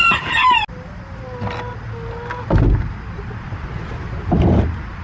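A loud, high poultry call lasting about a second, then two heavy footsteps on the coop's wooden ramp, a couple of seconds apart.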